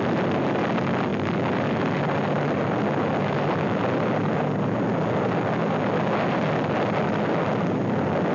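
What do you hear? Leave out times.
Loud, continuous roar of the Trinity atomic bomb explosion, the sustained rumble that follows the detonation, going on steadily with no let-up and shifting a little in tone a few times.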